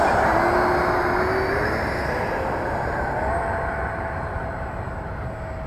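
Radio-control ducted-fan model jet on its takeoff run, heard from a camera riding on the plane: a rush of air with a fan whine that rises in pitch over the first two seconds, then holds a higher steady note. The sound fades gradually.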